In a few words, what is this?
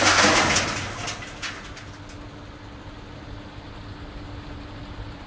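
excavator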